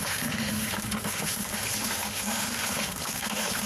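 Liquid coolant system cleaner pouring from a plastic bottle into a plastic bucket: a steady splashing stream with small irregular splashes throughout.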